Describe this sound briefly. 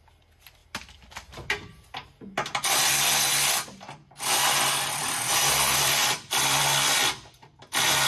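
Light metal clinks and taps as a steel exhaust hanger is fitted by hand.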